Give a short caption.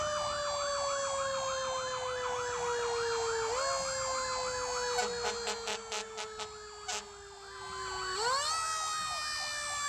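Several emergency-vehicle sirens sounding together as fire engines pass.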